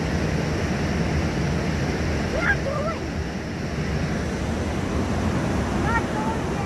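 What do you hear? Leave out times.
Whitewater rapids of a river-rapids ride rushing steadily around the raft, a continuous even rush of water.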